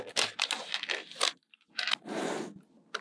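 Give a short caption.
Small magnetic balls clicking and rattling against one another in rapid runs of sharp clicks, broken by a few short pauses.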